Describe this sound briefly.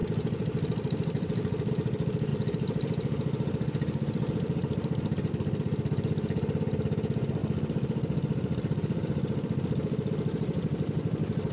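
Engine of a motorized outrigger boat (bangka) running steadily while under way, with a faint hiss above it.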